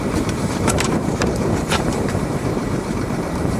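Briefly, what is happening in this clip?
Snowcat engine running with a steady low rumble.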